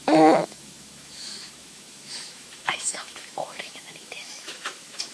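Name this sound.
baby laugh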